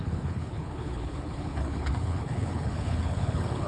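Steady low engine rumble, like road traffic or an idling vehicle, with a faint click about two seconds in.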